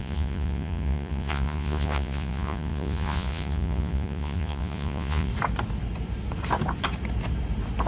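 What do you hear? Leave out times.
Glossy paper pages of a photo booklet being turned and handled by hand: scattered rustles, page flicks and light taps of paper on a table, over a steady low hum.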